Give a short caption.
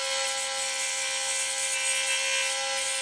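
Electric scroll saw running and cutting through a wooden board by hand feed: a steady whine over a hiss.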